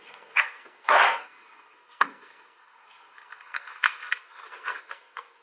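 Metal knocks and taps on the steel lid of a Land Rover Series oil-bath air filter as a steel punch is worked in its centre hole: three sharp knocks, the second the loudest and longest, then a patter of lighter clicks.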